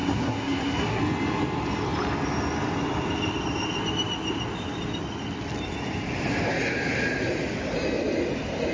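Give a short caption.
ÖBB class 2070 diesel-hydraulic shunting locomotive running past on the track, its engine and wheels giving a loud rumble with a brief thin wheel squeal.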